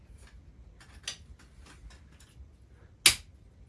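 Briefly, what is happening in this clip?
Laser-cut steel kit parts clattering and knocking against each other and the wooden workbench as they are handled and fitted.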